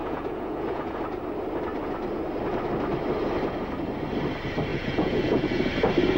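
Steam tank locomotive moving off slowly, with a steady hiss of steam and running noise that grows louder, and a quick rhythmic clatter coming in near the end.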